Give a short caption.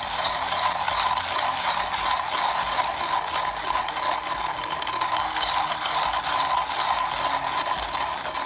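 Comandante C40 MK3 hand coffee grinder grinding a small dose of beans at a coarse 20-click setting, its Nitro Blade steel burrs crunching and rattling steadily.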